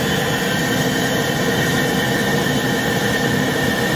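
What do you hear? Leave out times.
Steady cabin noise of an Embraer ERJ-145 jet in its climb after takeoff. A constant rush of air mixes with the hum and several steady whines of its two rear-mounted Rolls-Royce AE 3007 turbofans.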